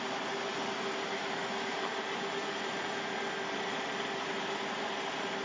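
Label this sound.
sander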